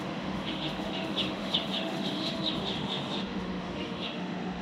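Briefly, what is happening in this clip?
Ducklings peeping.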